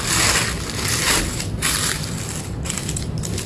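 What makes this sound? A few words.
tissue paper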